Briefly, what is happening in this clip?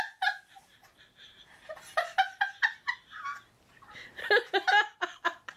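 A woman laughing hard in three fits of quick pulses, with short pauses between them.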